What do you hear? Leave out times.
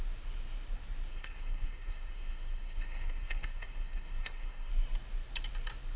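Light metallic clicks and taps from a level and the chimney's metal support ring being shifted and settled by hand while the ring is levelled. A few scattered clicks.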